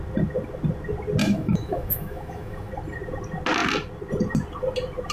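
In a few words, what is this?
metal parts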